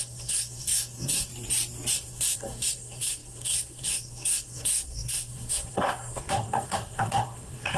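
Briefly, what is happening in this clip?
Crickets trilling steadily, with scattered knocks and clinks of hand work on a boat transmission.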